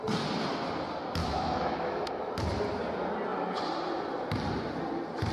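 Basketball thudding and bouncing on an indoor sports-hall floor after a free throw, several sharp impacts echoing in the large hall, over background chatter.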